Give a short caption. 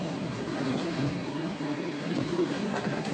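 A freight train of tank cars rolls steadily past close by.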